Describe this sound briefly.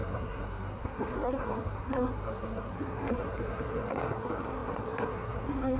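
Honeybees buzzing in flight around the hive entrances: a steady hum that swells now and then as single bees pass close.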